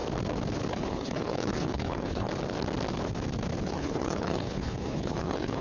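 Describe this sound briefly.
Steady wind rush buffeting the microphone of a camera carried on an unpowered RC slope glider in flight.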